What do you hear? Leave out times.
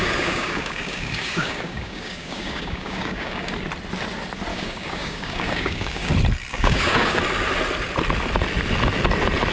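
Trek Farley fat bike ridden over a wet dirt trail: fat tyres rolling and the bike rattling and clicking over bumps, with wind on the microphone.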